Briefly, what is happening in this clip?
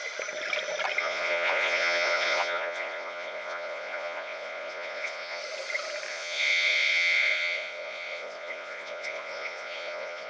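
Scuba diver breathing through a regulator underwater, heard through a camera housing.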